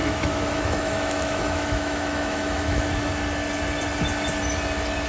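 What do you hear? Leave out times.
Pool filter pump running steadily at full speed after a restart, a constant hum with steady whining tones over a broad rushing noise.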